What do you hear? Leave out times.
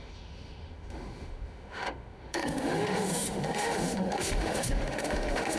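The John Deere AR's two-cylinder engine being cranked over by its starter with the compression petcocks open: two long spells of rapid, rattling cranking with a short pause between, without the engine catching yet.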